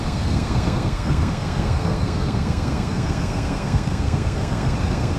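Steady wind rush and low rumble on the microphone from a SYM 125 cc scooter riding at about 107 km/h, with the scooter's running noise underneath.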